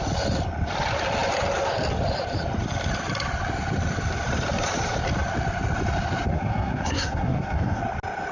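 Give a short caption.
Wood lathe running with a steady motor whine while a gouge cuts a spinning wooden vase: a rough scraping of tool on wood, broken by short pauses as the tool lifts off.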